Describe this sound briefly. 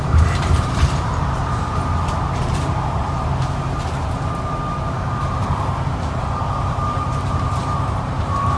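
Steady low rumble of a moving vehicle heard from inside its cabin.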